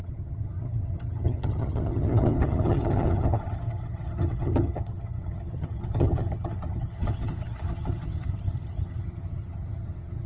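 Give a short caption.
Heavy diesel construction machinery running with a steady deep drone.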